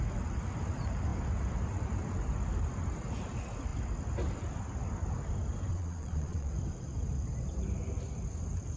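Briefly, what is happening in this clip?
Crickets chirping in a steady, high-pitched chorus over a low rumble.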